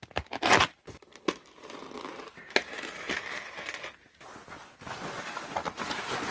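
Box cutter slicing into white foam packing wrap, with the wrap crinkling and rustling as it is cut and pulled open, and a few sharp clicks and knocks, the loudest about half a second in.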